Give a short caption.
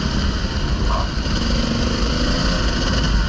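Enduro motorcycle engine running hard on a trail ride, its pitch rising and falling repeatedly with the throttle.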